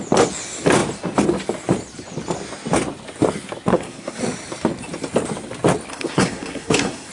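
Footsteps on the wooden plank deck of a suspension footbridge: a steady walking rhythm of knocks, about two steps a second.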